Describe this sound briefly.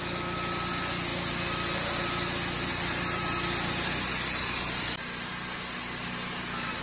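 A small engine running steadily at constant speed.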